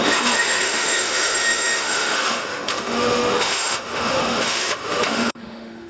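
Bandsaw running and cutting a wooden dowel to length, a steady machine sound with a few brief dips; it cuts off abruptly near the end, leaving only faint sound.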